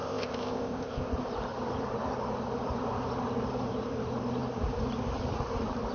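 Honeybees of an opened hive buzzing in a steady, even hum, many wings together, around a brood frame covered in bees.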